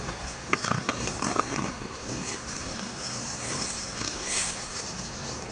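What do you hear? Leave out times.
A group of wild boar, a sow with piglets, grunting in short calls while rooting through dry leaf litter. Scattered rustles and clicks come from their feet and snouts.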